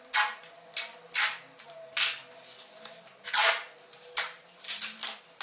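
Strips of adhesive tape pulled off a roll and torn, about nine short ripping sounds starting about half a second in, as the tape is stuck down over foil-wrapped heating-mat wire on foam insulation board.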